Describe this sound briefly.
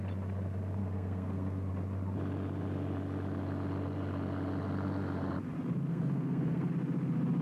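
Heavy diesel engine of a dragline excavator running steadily under load.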